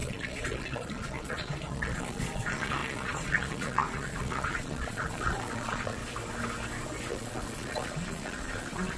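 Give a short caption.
Tilapia pieces deep-frying in hot oil in a wok, sizzling and crackling steadily, with a wooden spatula now and then knocking and scraping against the pan as the fish is turned.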